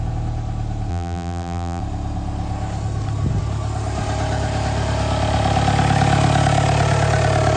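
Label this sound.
diesel engine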